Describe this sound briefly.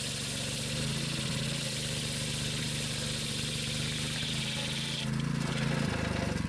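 Homemade portable sawmill: a Honda GX270 single-cylinder four-stroke engine drives a carbide-tipped circular saw blade ripping through a log, with a steady engine drone under a high-pitched cutting hiss.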